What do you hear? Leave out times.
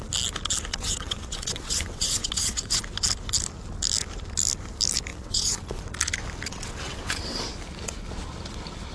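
Spinning reel being handled.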